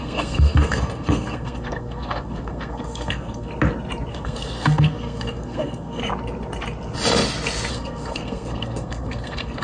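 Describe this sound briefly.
Close-up eating sounds of instant ramen noodles and dumplings.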